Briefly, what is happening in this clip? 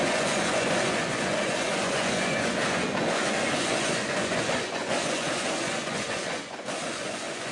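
Freight train cars rolling past close by: a steady rumble of wheels with clattering clicks as the covered hoppers and tank cars cross rail joints and switches, and a faint wheel squeal now and then.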